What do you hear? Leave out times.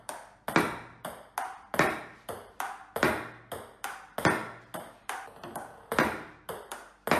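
Celluloid-type table tennis ball in a continuous solo rally against an MDF rebound backboard.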